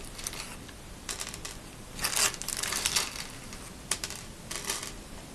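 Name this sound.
bead bag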